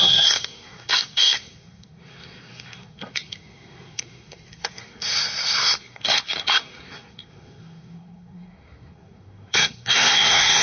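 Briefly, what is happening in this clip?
Cordless drill with a long quarter-inch pilot bit running in bursts.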